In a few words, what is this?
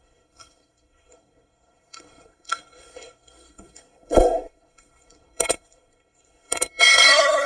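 steel bowl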